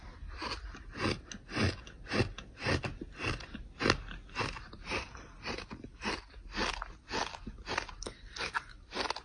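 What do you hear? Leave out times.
Fine light-gold beach sand being chewed close to the microphone.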